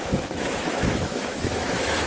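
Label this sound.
wind noise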